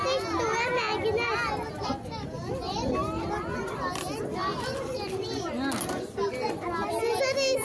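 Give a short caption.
Children talking throughout, several young voices overlapping in a busy chatter.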